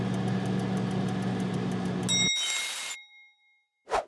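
Microwave oven humming steadily while it runs, then cutting off with a bright ding a little past halfway, the end-of-cycle bell ringing on for about a second.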